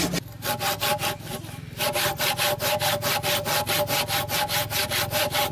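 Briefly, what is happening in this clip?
Saw cutting through wood.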